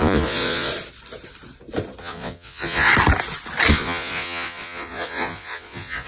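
Cardboard shipping box and packing material rustling and scraping as the boxed microphone is pulled out by hand, with scattered sharp knocks and scuffs, the loudest about three seconds in.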